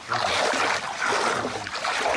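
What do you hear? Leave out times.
Small spring trickling down a mossy rock bank into a creek, faint.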